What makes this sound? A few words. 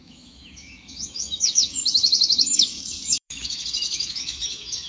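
songbird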